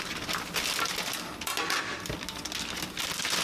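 Plastic zipper bag crinkling as it is handled, with pieces of chopped zucchini and bell pepper tumbling into it off a plate, giving irregular sharp clicks and rustles.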